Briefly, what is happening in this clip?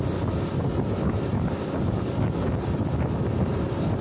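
Outboard motorboat running steadily at speed while towing a tube, with heavy wind buffeting on the microphone and the rush of the wake.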